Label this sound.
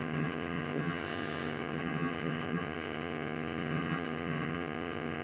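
hum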